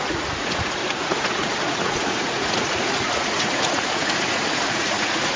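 Steady rush of a shallow creek running over beach rocks, with a few faint footsteps on gravel in the first second or two.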